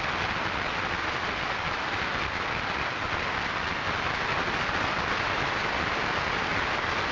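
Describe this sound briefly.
Audience applauding.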